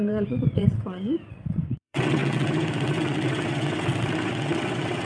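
A woman speaking, then after an abrupt cut a steady mechanical hum with an even low drone for about three seconds, which cuts off suddenly.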